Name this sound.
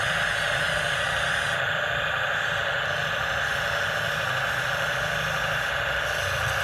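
RC excavator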